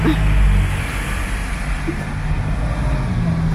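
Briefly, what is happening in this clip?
City street traffic.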